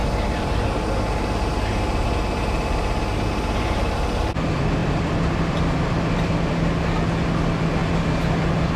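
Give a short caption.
Fire engines running steadily, a loud low drone with steady hums.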